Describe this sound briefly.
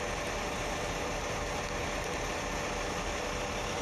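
Steady vehicle engine and road noise, a low even rumble, heard from inside a car.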